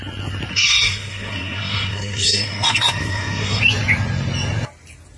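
Young Alexandrine parakeets giving several short, harsh calls, spaced a second or so apart, over a steady low hum that cuts off abruptly near the end.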